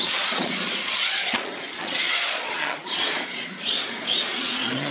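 RC monster truck driving hard on concrete: a high electric motor whine that rises and falls with the throttle, over a steady hiss of tyres, cutting back briefly a few times as the throttle is lifted.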